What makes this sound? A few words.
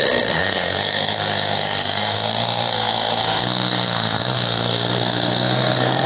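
chainsaw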